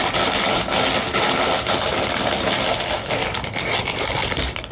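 Plastic packaging crinkling and rustling as it is handled, a dense crackle of many small clicks.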